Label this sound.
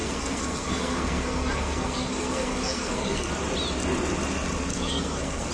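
bird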